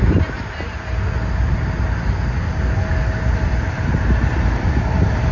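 Road traffic on a busy street: a steady low rumble of passing cars, with a faint steady whine above it.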